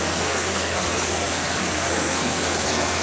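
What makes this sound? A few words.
river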